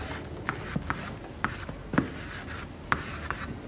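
Chalk writing numbers on a blackboard: faint scratching with a string of light, sharp taps as each figure is struck.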